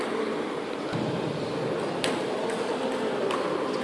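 A table tennis ball clicking a few separate times in a large hall between rallies, the last click near the end the sharpest, over a steady hall background.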